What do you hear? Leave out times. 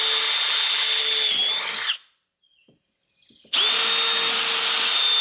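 Electric drill boring holes into a kayak's plastic hull.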